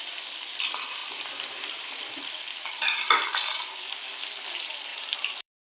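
Chicken pieces frying in oil in a metal karahi: a steady sizzle, briefly louder about two and a half seconds in. It cuts off abruptly near the end.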